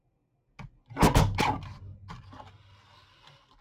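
Guillotine paper cutter chopping through cardstock: a faint click, then two or three loud sharp snaps close together about a second in, followed by a softer rustle of card being shifted.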